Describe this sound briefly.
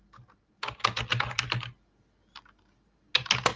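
Staedtler Noris graphite pencil writing on paper in a book, in five bursts of quick scratchy strokes with short pauses between them, the desk adding a dull knock under the strokes.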